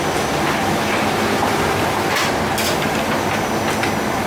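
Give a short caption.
Xerox C7030 colour multifunction printer running a print job on envelopes fed from the bypass tray.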